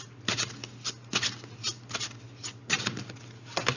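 A deck of oracle cards being shuffled by hand: a run of short, soft card-on-card swishes, about two to three a second.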